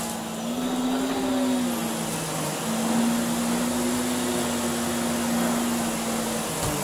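Miele canister vacuum running with an EB01 electric powerhead, its motor and brush roll giving a steady hum that wavers slightly in pitch as the head is worked over a rug. A brief knock comes about six and a half seconds in.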